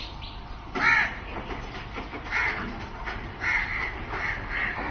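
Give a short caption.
Crows cawing: a series of short harsh calls, some in quick runs of several.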